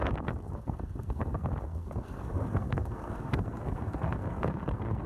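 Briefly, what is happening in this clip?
Wind buffeting the microphone of a camera on a moving road bicycle, a steady low rumble throughout.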